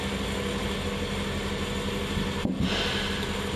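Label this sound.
machine hum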